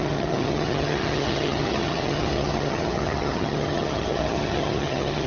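A WDM-3D diesel-electric locomotive running close by, its engine giving a steady, loud rumble mixed with the noise of the train.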